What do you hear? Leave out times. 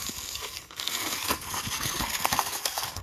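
A toy RC rock crawler's small electric motor and gearbox whirring under load as it crawls over loose rocks, with rocks knocking and clattering under the tyres.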